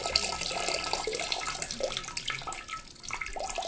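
A person peeing, the stream of urine splashing steadily.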